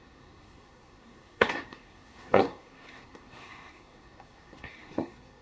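Small hard objects clattering as they are put down and picked up: two sharp clacks about one and a half seconds in, a second apart, then two fainter knocks about four and a half seconds in.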